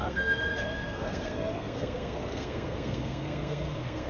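Busy street noise: indistinct voices over the rumble of traffic, with a thin steady high tone lasting about a second and a half near the start.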